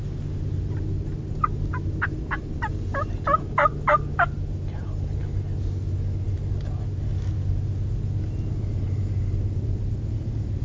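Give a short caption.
Turkey calling.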